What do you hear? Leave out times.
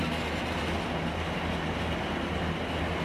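A freight train of empty container flat wagons rolls past, its wheels clicking over the rail joints with some wheel squeal, over a steady low diesel hum.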